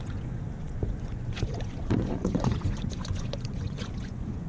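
Water and handling noises aboard a fishing kayak, over a steady low rumble. A cluster of sharp clicks and knocks comes about one and a half seconds in and is loudest there.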